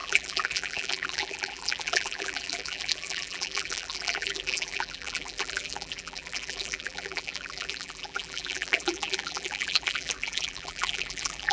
Rue de Lesseps 75020 Paris
Vanne dégout, eau
world listening day
Paris, France